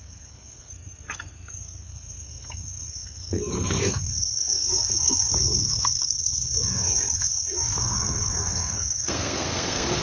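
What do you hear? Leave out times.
A motorbike riding a rough track, with a low engine hum under the ride.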